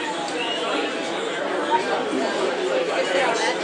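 Many people talking at once: steady background chatter with no single voice standing out.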